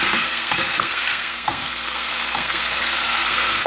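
Julienned burdock root sizzling in soy sauce and syrup in a nonstick frying pan as the sauce cooks down to almost nothing, with a spatula stirring and scraping the pan now and then. The sharpest scrape comes near the end.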